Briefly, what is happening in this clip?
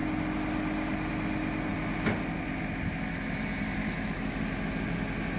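Hook-lift truck's diesel engine running steadily while its hydraulics tip the container.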